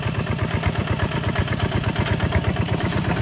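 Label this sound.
tractor engine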